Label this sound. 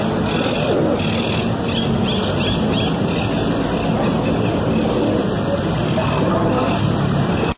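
ambience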